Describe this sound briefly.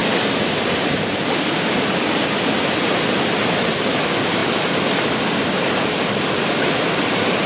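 Waterfall in heavy monsoon flow, water pouring over rock ledges in a steady, unbroken rush.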